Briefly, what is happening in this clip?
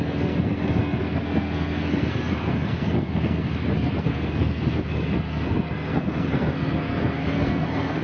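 Steady engine and road noise from inside a moving vehicle travelling at road speed, with a low engine hum that drifts slightly in pitch and wind rushing over the microphone.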